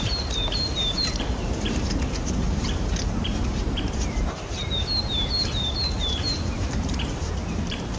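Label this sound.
bird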